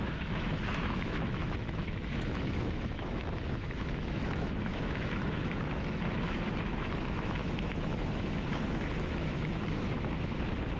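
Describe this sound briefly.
A mountain bike ridden fast over a rough trail: wind rushing over the camera microphone, with the bike rattling and clattering all the way through.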